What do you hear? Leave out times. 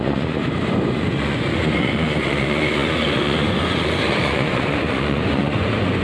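Loud, steady rush of road and wind noise from traffic following close behind a bus.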